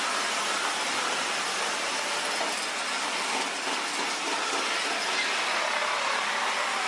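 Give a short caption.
Sawmill machinery running: a loud, steady noise from the saws and their drive.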